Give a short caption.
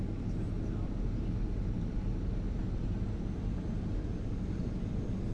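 Steady cabin rumble of an Airbus A340-300 on approach, heard from a seat beside the wing: low engine and airflow noise from its CFM56-5C turbofans, with faint whistling tones that drift slowly in pitch.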